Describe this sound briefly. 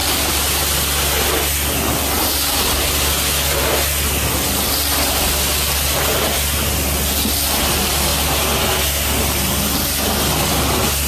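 Carpet-cleaning extraction machine running with a steady hum, and the cleaning wand hissing with suction and spray in repeated passes over the carpet.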